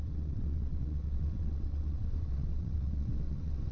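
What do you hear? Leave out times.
BMW F700GS motorcycle cruising at a steady speed: a continuous low rumble of its parallel-twin engine mixed with wind and road noise, with no revving or gear changes.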